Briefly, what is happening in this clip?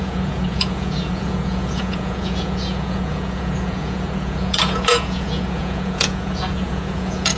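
Scattered light metallic clinks and taps of a wrench and steel fuel-line fittings being worked loose on the fuel inlet of an Isuzu 4HF1 diesel engine.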